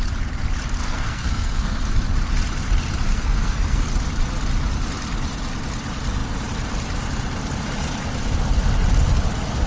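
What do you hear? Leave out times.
Vought F4U Corsair's Pratt & Whitney R-2800 radial engine running at taxi power.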